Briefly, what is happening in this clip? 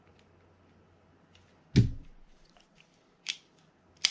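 Handling sounds from reassembling a Shimano Baitrunner 12000D spinning reel and its tools.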